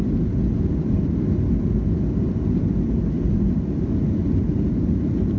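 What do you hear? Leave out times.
Cabin noise of a Boeing 737-300 at takeoff power: a steady, deep roar from its CFM56 jet engines and the rushing air, carrying on from the takeoff roll into the climb.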